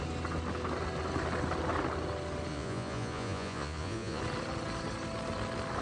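Motorcycle engine running steadily while riding, with a brief louder rush of noise near the end.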